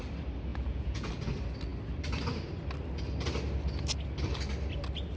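Outdoor roadside ambience: a steady low rumble with many short, high bird chirps scattered through it.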